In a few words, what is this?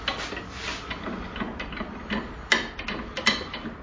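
rod holder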